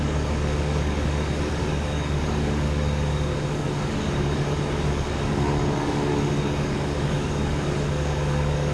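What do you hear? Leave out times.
Cessna 172 Skyhawk's piston engine and propeller running steadily, a low drone heard from inside the cabin.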